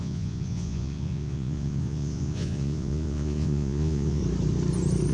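An engine running steadily, growing gradually louder, with a few faint clicks and a thin high chirp near the end.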